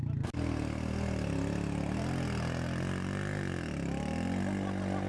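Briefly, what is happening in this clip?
ATV engine running under load as the quad churns through mud and water, its pitch rising and falling with the throttle.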